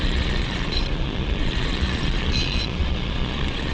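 Steady rushing of water pouring over a river spillway, mixed with wind on the microphone, with a couple of brief scraping sounds about one and two and a half seconds in.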